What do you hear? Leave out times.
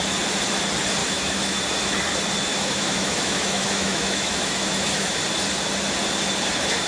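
Bread production line machinery running: a steady mechanical din of conveyors and motors with a low hum.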